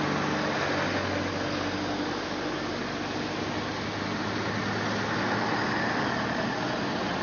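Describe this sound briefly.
Vintage trucks, including a bonneted Scania-Vabis, driving past one after another.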